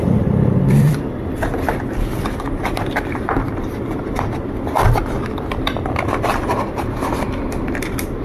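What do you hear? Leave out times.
Handling noise from a pod vape and its cardboard box with foam insert: fingers rubbing and tapping.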